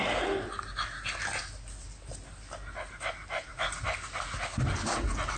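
English bulldog puppy panting faintly, in quick, short, evenly spaced breaths.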